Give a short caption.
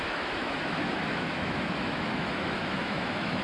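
River water pouring over a stone weir.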